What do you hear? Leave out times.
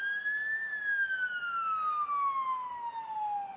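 Fire truck siren.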